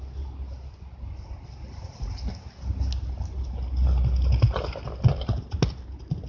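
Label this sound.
horse hooves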